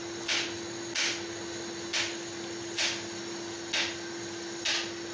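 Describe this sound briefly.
Hands slapping a ball of raw kaabir meatball mixture from palm to palm to firm it.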